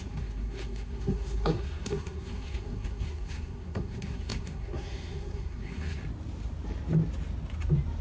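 Piston rings being worked around a Ford Dorset engine piston by hand: faint metallic clicks and light scraping, with a few sharper clicks scattered through, over a low steady hum.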